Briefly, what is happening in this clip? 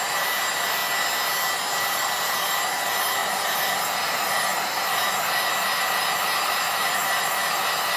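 Handheld hair dryer running steadily, a continuous blowing rush with a thin high whine, used to dry decoupage glue on a wooden shelf.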